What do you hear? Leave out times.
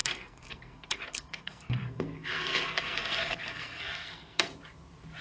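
Small metal magnetic balls clicking and rattling as they are pulled from a clump and snapped together into a flat strip. Many sharp single clicks.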